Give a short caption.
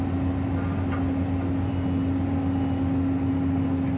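Heavy diesel road-paving machinery, an asphalt paver fed by a tipper truck, running steadily with a constant engine hum.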